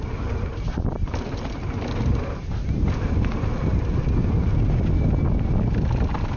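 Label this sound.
mountain bike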